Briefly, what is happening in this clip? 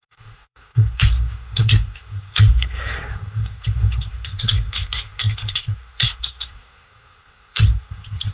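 Typing on a computer keyboard.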